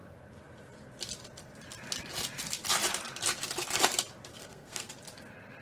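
Foil wrapper of a Topps baseball card pack crinkling and tearing open by hand: a run of crackly rustles, loudest about two and a half to three and a half seconds in.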